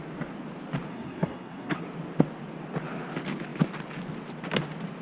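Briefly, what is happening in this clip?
Footsteps of a person walking down a dirt trail.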